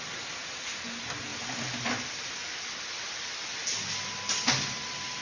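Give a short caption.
Heat transfer machine for 5-gallon plastic water bottles at work: a steady hiss with clicks and clunks from its mechanism and several short beeps.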